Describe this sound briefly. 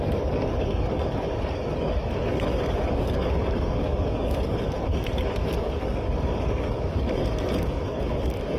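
Motorcycle running under way, with road and wind noise on the microphone.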